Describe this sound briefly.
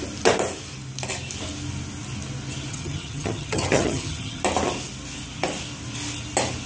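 Metal ladle scraping and knocking against a metal kadhai as thick vermicelli is stirred and toasted in hot oil, with a faint sizzle underneath.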